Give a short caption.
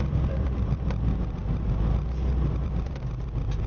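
Box truck driving down the road: steady engine and road noise.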